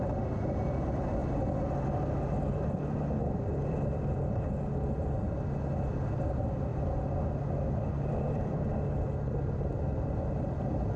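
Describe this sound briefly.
Motorcycle engine running while riding, heard from a camera on the bike, with a constant rush of wind and road noise.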